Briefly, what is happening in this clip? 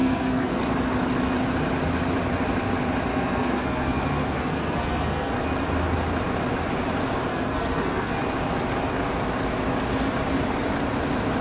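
Diesel buses running at a bus station, a steady engine hum throughout.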